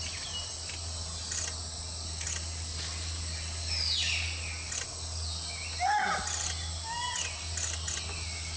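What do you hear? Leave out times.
Forest ambience: a steady high-pitched insect drone over a low hum.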